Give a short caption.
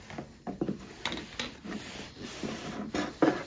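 Small hobby razor saw cutting into an RC plane elevator.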